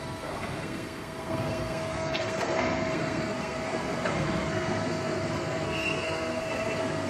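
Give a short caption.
Steady hum with a held whine from an ACCURL Euro Pro B CNC hydraulic press brake's pump and motor running.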